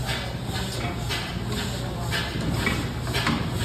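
Belt-driven line-shaft machinery running: a steady low hum with light, irregular clacks as the flat belts run over their pulleys.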